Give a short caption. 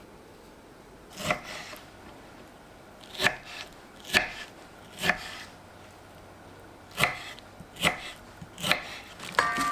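Kitchen work.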